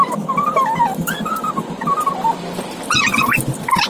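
High, wavering whines from an animal, with a louder, sharper cry about three seconds in.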